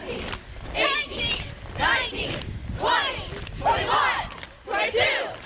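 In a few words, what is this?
crowd chanting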